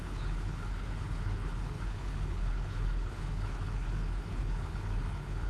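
Steady low rumble of kitchen background noise, even throughout, with faint hiss above it and no distinct knocks or clicks.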